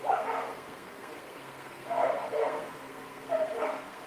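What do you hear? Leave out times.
A dog barking repeatedly in short, pitched yaps, some close together in pairs.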